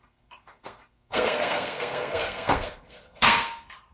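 Heavy yellow steel motorcycle lift being dragged and rattled across the garage floor for about two seconds, then set down with one loud metallic clang that rings briefly.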